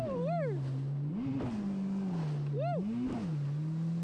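Jet ski engine running at speed, its pitch rising and falling every second or so as the craft rides over choppy water.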